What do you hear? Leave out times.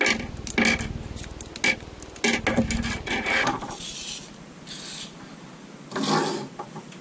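Split ferrite beads being pried out of their plastic packaging with a pocket knife: a string of sharp, irregular plastic clicks and snaps, with hard clacks as the beads are set down on the workbench.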